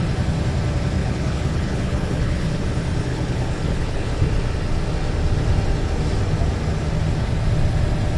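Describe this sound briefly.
Mercedes-Benz Citaro C2 LE city bus's Euro 6 diesel engine running steadily.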